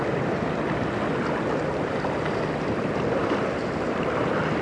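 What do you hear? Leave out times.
Steady wind buffeting the microphone over choppy river water lapping at the shore.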